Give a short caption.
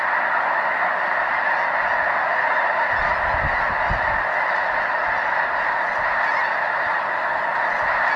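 A huge flock of snow geese calling all at once: a dense, unbroken chorus of honks.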